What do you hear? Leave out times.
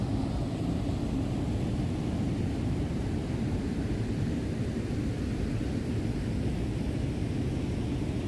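Steady rush of water over the Manavgat waterfall, a broad, low cascade on the Manavgat River, a constant noise heaviest in the low range.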